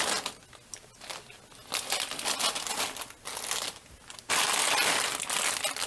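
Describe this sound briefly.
Small plastic parts bags crinkling and rustling as a pile of plastic building-brick pieces is rummaged through, in bursts with short pauses.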